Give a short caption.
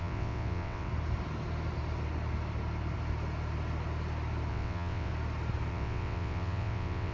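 John Deere 400 garden tractor's engine running steadily while the front loader and grapple are worked.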